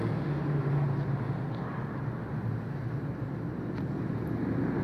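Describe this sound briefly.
Distant aircraft passing overhead.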